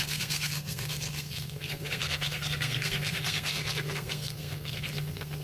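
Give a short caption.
Toothbrush scrubbing teeth through toothpaste foam, in stretches of brisk, scratchy brushing with short lulls between them.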